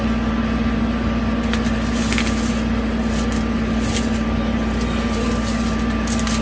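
A steady low hum, with a few faint crinkles and clicks as the bubble-wrapped parcel is handled and scissors are brought to its plastic wrap.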